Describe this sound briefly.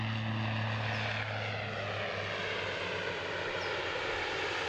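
Air Tractor AT-402 crop duster's turboprop engine and propeller in low flybys, the drone swelling as the plane comes close and dropping in pitch as it goes past, several times over.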